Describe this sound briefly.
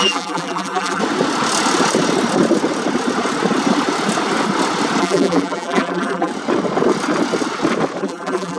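Long-boom excavator running, its engine and hydraulics working as the boom moves its vibratory pile hammer; a steady mechanical noise whose loudness rises and falls unevenly.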